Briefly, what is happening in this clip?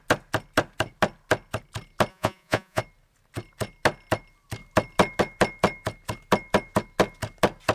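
Cleaver chopping dried red chilies on a thick wooden chopping block.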